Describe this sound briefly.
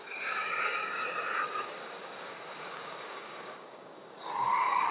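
Insects chirping.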